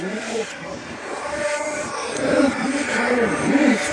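A man talking forcefully at close range, over steady background noise.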